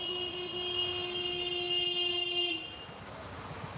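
A vehicle horn sounding one steady, held note for nearly three seconds, then stopping, with street traffic noise behind it.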